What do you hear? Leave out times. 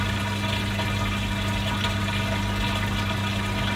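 AEG 8000 Series Lavamat washing machine (L8FEC966R) with its pump humming steadily and water running while the drum stands still.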